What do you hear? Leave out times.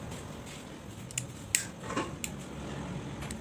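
Scattered small clicks and taps from hands handling wires, heat-shrink tubing and a plastic lighter, over a steady low hum.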